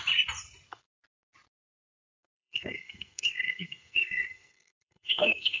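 Nightingale singing in short phrases of clear, pitched notes, with dull thuds near the start and again near the end.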